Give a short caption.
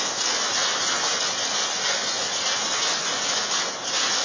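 Hail and heavy rain pelting down: a dense, steady hiss of rain packed with many sharp ticks of hailstones striking.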